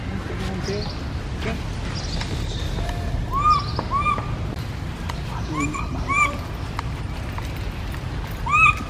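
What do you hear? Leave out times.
Baby macaque giving short, high-pitched cries that each rise and fall, mostly in pairs.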